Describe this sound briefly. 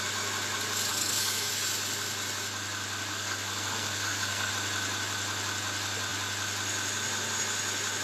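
Electric belt grinder running steadily, its motor humming, with the hiss of forged steel being ground against the abrasive belt.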